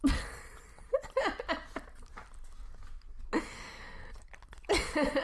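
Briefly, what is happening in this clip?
A dog licking a person's arm close to the microphone.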